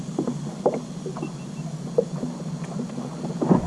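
Ambient sound on a plastic fishing kayak through an action camera's microphone: a steady low hum with scattered light knocks and taps as the angler moves on the deck. Near the end a much louder low rumble rises suddenly.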